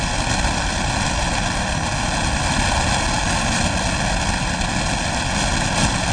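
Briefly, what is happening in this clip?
Motorcycle on the move at road speed.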